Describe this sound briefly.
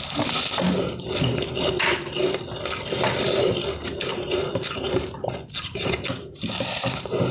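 Close-up crunching and crackling of frosty, snow-like ice as a person bites and chews it, with many irregular snaps and clicks.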